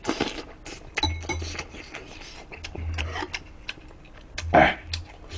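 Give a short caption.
A man eating with a metal spoon and chopsticks: scattered sharp clicks and clinks of the utensils against ceramic bowls, between wet chewing mouth sounds.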